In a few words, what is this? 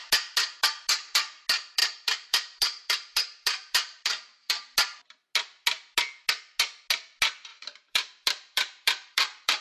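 hammering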